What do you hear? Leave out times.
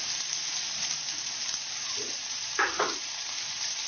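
Vegetables sizzling steadily in hot oil in an electric cooking kettle, a tempering of chilli, capsicum, tomato and freshly added grated carrot, with a few light pops.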